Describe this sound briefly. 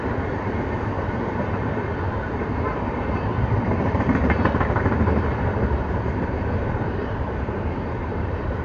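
Coaches of an Indian Railways passenger train rolling past close by.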